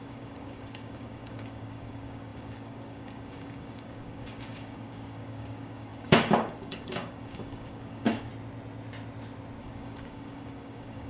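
Scissors cutting duct tape: a quick cluster of sharp snips about six seconds in and one more snip about two seconds later, over a steady low hum.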